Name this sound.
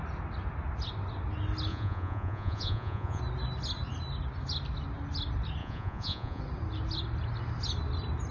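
bird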